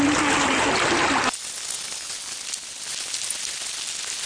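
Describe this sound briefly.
Lake water lapping on a rocky shore.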